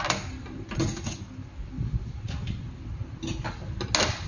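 Kitchen handling noise as raw beef is portioned into plastic food containers: about half a dozen short clatters and scrapes of plastic tubs and a cutting mat on the counter.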